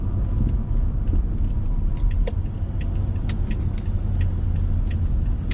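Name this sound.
car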